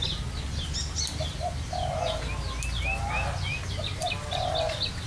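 Outdoor birdsong: many small birds chirping and a dove cooing in repeated short phrases. About three sharp clicks come through, the snips of small bonsai scissors cutting fine twigs.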